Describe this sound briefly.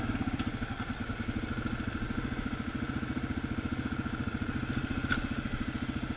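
Single-cylinder dual-sport motorcycle engine running as the bike rides a dirt road, heard faintly from the bike's own camera.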